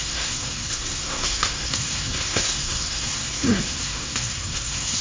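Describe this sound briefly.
Pork belly slices sizzling steadily on a hot grill pan, with occasional light clicks as chopsticks turn the pieces.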